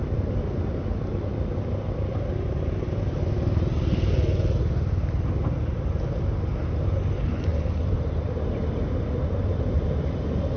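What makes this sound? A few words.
locomotive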